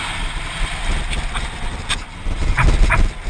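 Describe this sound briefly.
Trek Remedy 8 full-suspension mountain bike rolling fast down a gravel trail: tyres rumbling over loose stones and wind buffeting the camera microphone.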